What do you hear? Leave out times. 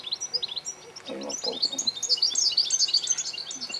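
European goldfinches singing.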